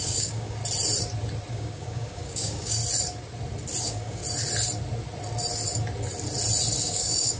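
A 9/8" ArtRazor straight razor scraping through lathered stubble on the neck in a series of short, faint strokes, roughly one a second. The shaver says the edge needs honing.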